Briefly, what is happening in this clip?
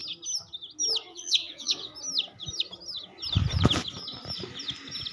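Young chicks peeping continuously, a quick run of short, high, falling cheeps.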